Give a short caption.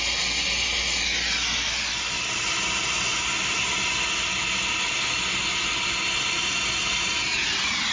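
Acetylene brazing torch burning with a steady rushing flame, heating copper refrigerant pipe joints for brazing.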